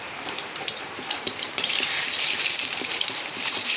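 Bay leaves sizzling and crackling in hot oil in an iron wok, getting louder about two seconds in as a metal spatula stirs them.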